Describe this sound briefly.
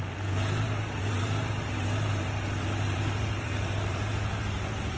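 Diesel engine of a 40 kVA generator set just after starting.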